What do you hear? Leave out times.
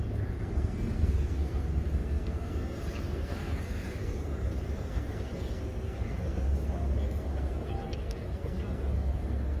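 Busy city street ambience: chatter of passing pedestrians and traffic, over a steady low rumble.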